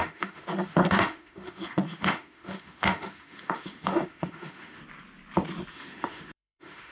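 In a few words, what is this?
knocks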